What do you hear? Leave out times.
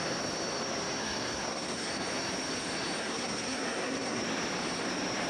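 Steady jet-engine noise.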